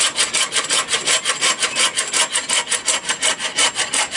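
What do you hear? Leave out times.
An electric drill bores into a wooden knife handle with a pitched squeal that wavers up and down.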